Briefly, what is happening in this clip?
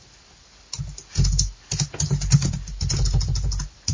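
Typing on a computer keyboard.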